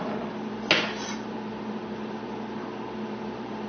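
One clatter of kitchenware set down, a metal utensil or tray against a hard surface, about a second in, ringing briefly, over a steady low hum.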